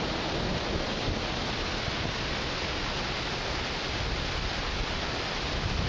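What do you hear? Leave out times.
Waterfall and cascading stream: a steady roar of falling and rushing water.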